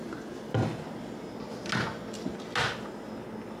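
Kitchen wall-cabinet doors being opened and shut by hand: three sharp clicks and knocks, roughly a second apart.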